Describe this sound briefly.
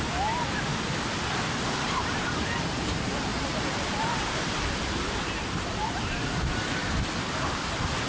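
Small surf breaking and washing through shallow water as a steady rush of foam, with beachgoers' voices calling and shouting in the water.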